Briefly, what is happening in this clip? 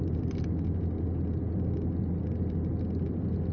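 Steady road and engine noise heard inside a car's cabin while it cruises along a highway.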